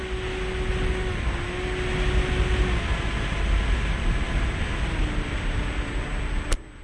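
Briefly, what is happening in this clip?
Onboard sound of a radio-controlled model seaplane: the propeller motor running with wind rushing past, its pitch stepping up and down with the throttle.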